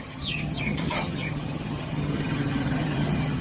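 Metal pots and utensils clink a few times about half a second in, then a small engine runs close by, growing louder.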